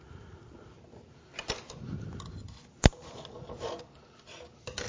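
VHB double-sided tape being pulled off its roll and pressed along an aluminium sheet: rubbing and scraping handling noises with a few sharp clicks, the loudest a little past halfway.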